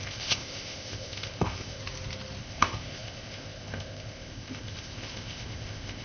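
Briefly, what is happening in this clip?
Chicken pieces frying in hot oil in a pan, a steady sizzle that eases a little as they are turned and lifted out.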